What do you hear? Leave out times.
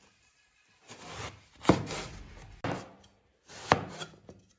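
Kitchen knife slicing through a green eggplant and knocking on a wooden cutting board: separate sharp knocks.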